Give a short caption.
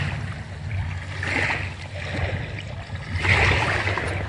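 Small waves lapping at the lakeshore.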